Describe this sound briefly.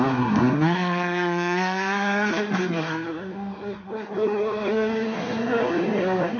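Rally cars on a closed tarmac stage, including a Peugeot 206 and a Citroën Saxo, passing one after another at full throttle, their engines revving hard and dropping with gear changes and braking. Each car's note climbs and falls in pitch several times as it runs through.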